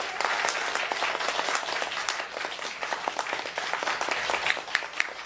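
Audience applauding, many hands clapping, the clapping thinning out toward the end.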